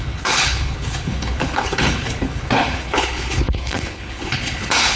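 A series of sharp plastic knocks and clicks, about six spread over the few seconds, from a Walton P 105 mini rice cooker's plastic lid being handled and opened and its steamer tray and pot moved about inside.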